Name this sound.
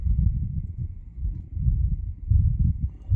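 wind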